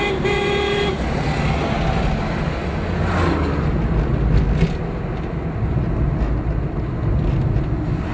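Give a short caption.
Highway traffic heard from inside a moving car: steady engine and road rumble with vehicles passing close by, and repeated vehicle horns.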